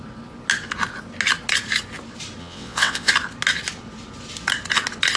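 A utensil scraping and tapping thick sour cream out of a measuring cup into a bowl: about a dozen short, sharp clicks and scrapes at an uneven pace.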